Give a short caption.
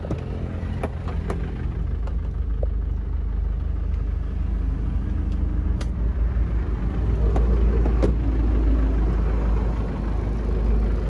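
Isuzu Hi-Lander's 2.5-litre four-cylinder diesel engine idling steadily, with a few short clicks and knocks.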